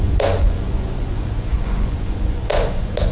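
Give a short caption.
Termite Tracker acoustic-emissions detector giving sharp single clicks at irregular intervals, eight in all.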